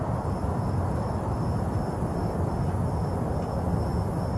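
Insects chirping in a high, even pulse of about three to four chirps a second, over a steady low rumble.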